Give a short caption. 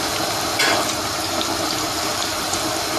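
Breaded chicken nuggets deep-frying in hot sunflower oil in a pot: a steady sizzle and bubbling. A few sharp clicks break through.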